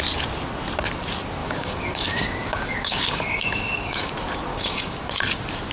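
Spoon and hands mixing raw chicken pieces in spice marinade in a plastic bowl: irregular clicks, taps and scrapes of the spoon against the bowl.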